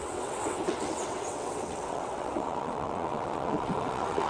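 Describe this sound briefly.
Passenger train running on rails, heard from inside the carriage: a steady rumble of wheels and track with a few sharp clicks.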